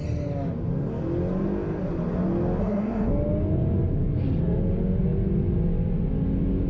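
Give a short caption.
Inside the cabin, a Honda Accord Sport's 2.0-litre turbocharged four-cylinder accelerating hard down a drag strip under heavy road rumble, its note rising through each gear of the 10-speed automatic and dropping at every shift.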